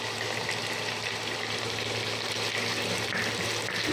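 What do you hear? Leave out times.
Shallots, curry leaves and green chillies sizzling in hot oil in a pot.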